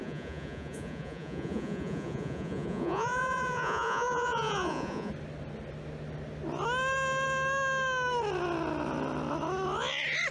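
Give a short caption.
Domestic cat yowling: two long, drawn-out calls. The first rises and falls in pitch.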